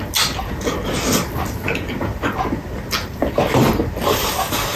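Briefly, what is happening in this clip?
Close-miked eating by hand: wet smacking and chewing of rice and fish, with many small clicks.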